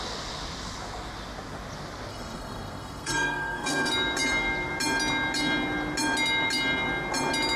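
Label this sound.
crossing bell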